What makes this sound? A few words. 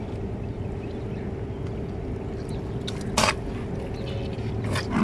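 handling noise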